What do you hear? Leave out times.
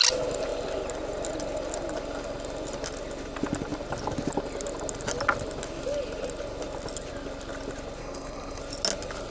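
Allen key turning out screws from a lathe's sheet-metal chip deflector and steel frame: small metal clicks and handling noise.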